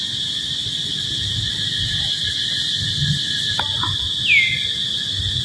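Steady high-pitched insect drone in the forest, with a short falling chirp about four seconds in and a couple of faint clicks.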